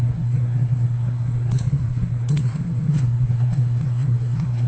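Sparse computer mouse clicks and a few keyboard keystrokes, short and sharp, starting a little under two seconds in. A steady low hum runs underneath.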